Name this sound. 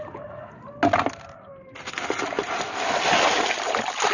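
water splashing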